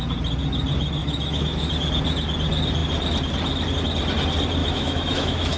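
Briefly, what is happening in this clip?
Pesero microbus heard from inside while riding: steady engine and road rumble with a constant high-pitched whine and rattling.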